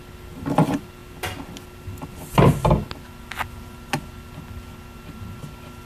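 Small plastic Littlest Pet Shop figurines knocking and tapping against the surface as they are moved by hand, including a figure being toppled over: a few scattered soft knocks, the loudest about two and a half seconds in.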